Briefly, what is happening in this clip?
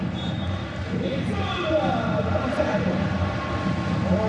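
Crowd noise in a packed basketball arena: a steady din of many voices.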